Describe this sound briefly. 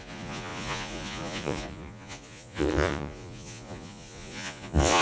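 Hands digging into and squeezing a heap of crushed gym chalk: soft crunching and rustling of powder and crumbs.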